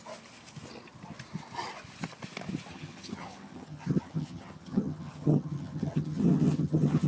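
A Rottweiler and a black Labrador play-fighting on snow: scuffling paws and body knocks, then from about halfway on a run of louder, low, rough dog vocal sounds, growls and grunts of rough play, that build toward the end.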